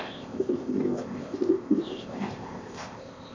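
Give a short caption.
Racing homer pigeons cooing in a loft, several coos overlapping throughout, with a few light clicks.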